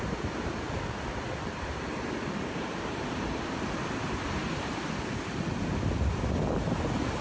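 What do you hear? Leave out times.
Ocean surf breaking and washing up the sand in a steady wash of noise, with wind rumbling on the microphone.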